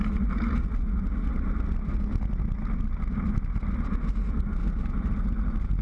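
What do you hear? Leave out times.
Steady rush of wind and road noise on a bicycle-mounted action camera during a fast downhill road descent: a deep, continuous rumble with a hiss of tyres on asphalt above it.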